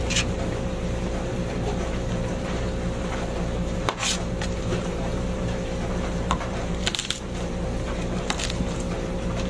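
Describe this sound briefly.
Kitchen knife chopping red onion and garlic on a cutting board.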